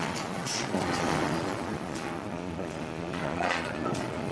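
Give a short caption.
Steady din of forging machinery, with irregular sharp metal clanks as tongs and steel bars knock against a red-hot steel flange ring.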